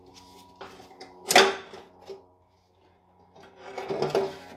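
Stamped-steel valve cover being worked loose and lifted off a straight-six engine: metal knocks and clanks, a sharp knock about one and a half seconds in, then a louder clatter and scrape near the end as the cover comes free.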